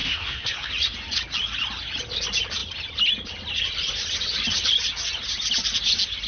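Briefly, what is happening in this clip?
A flock of small aviary birds chirping and twittering continuously, many quick overlapping chirps with no pause.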